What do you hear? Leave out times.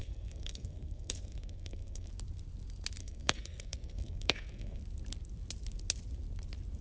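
Burning wood crackling, with irregular sharp pops.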